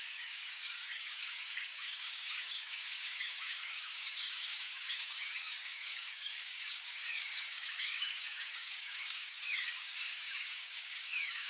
Sound effects > Animals
An recording of common starling. Edited in RX11.